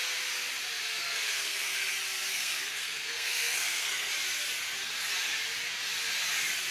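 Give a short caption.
A steady, loud hiss, with a faint tone beneath it that wavers slowly up and down.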